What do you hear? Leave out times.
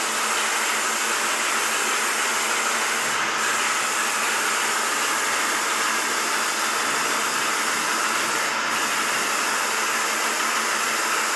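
Airless paint sprayer spraying a ceiling.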